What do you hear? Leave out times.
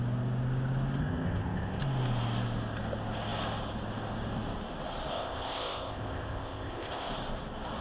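A car's engine heard from inside the cabin as the car pulls away and accelerates, rising in pitch.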